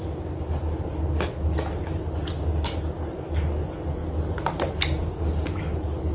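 A clear plastic food tub being handled, giving a series of light plastic clicks and taps, most of them in the middle few seconds. A steady low hum runs underneath.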